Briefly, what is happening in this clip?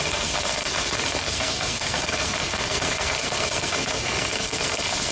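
Glowing wood embers in a small steel hobo stove crackling and hissing, a steady fizz with many fine ticks and pops.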